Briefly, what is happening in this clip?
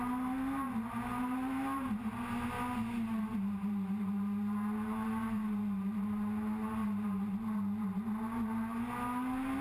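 Proton Super 2000 rally car's 2.0-litre naturally aspirated four-cylinder engine running hard, its revs rising and falling again and again as it is driven flat out.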